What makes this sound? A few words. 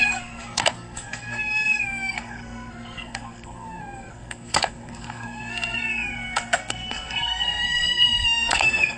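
kitten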